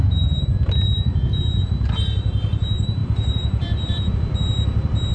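A road vehicle on the move: a steady, uneven low rumble of engine and road noise.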